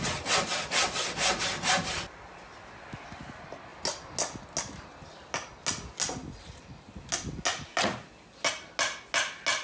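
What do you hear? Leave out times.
Scattered knocks and clatters of wooden shed boards being worked.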